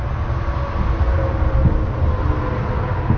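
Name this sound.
passing vehicle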